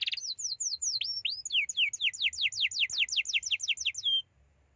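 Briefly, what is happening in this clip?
Domestic canary singing.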